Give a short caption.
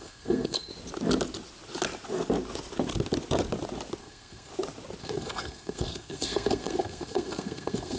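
Cardboard box and clear plastic packaging handled and pulled apart by hand: irregular scraping and rustling with many small clicks and taps.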